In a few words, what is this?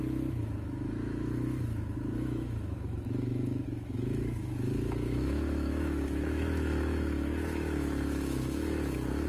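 motorcycle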